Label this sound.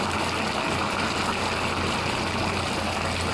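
boiling pot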